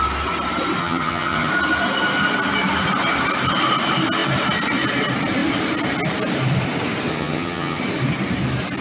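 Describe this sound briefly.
Small yellow diesel shunting locomotive and a flat wagon rolling slowly past, the engine running with a steady low rumble.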